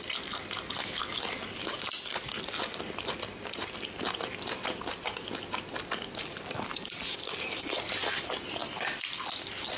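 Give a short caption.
Close-miked eating of spicy snails: sucking the meat from the shells and chewing, with wet smacks and clicks from gloved fingers pulling the snails apart, heard as an irregular string of sharp clicks and smacks.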